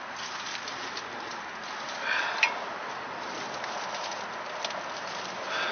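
Hand wrench tightening a nut on a car's suspension: a few scattered metallic clicks and scrapes, the sharpest a little under two and a half seconds in, over a steady background hiss.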